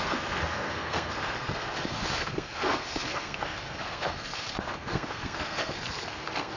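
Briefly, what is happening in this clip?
Wooden motorboat running across choppy river water: the hull slaps and splashes irregularly on the waves over the steady hum of its engine, with wind buffeting the microphone.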